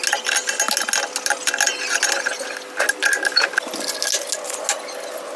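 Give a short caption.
Scattered clicks, taps and clinks of hands working on small compressor parts: an air hose and push-fit fitting, a pressure switch and its wiring.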